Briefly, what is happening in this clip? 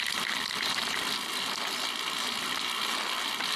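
Wind and road noise on a bicycle-mounted camera while riding, with the mount rattling and crackling.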